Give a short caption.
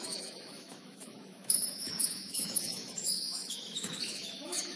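Basketball shoes squeaking on the court floor: a run of short, high-pitched squeals that start suddenly and overlap.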